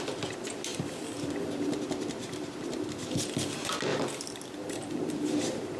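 Pen and paper being handled on a desk: a few light clicks and taps, the loudest a short cluster about three and a half seconds in, over a faint steady hum.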